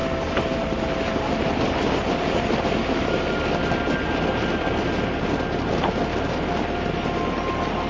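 Harley-Davidson V-twin motorcycle cruising steadily at highway speed, its engine rumble mixed with wind rushing over the microphone.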